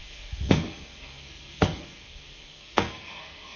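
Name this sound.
broom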